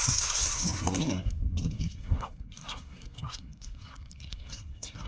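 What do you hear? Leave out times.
Dry pasta shells pouring from a cardboard box into a cast iron Dutch oven, a dense rattling rush.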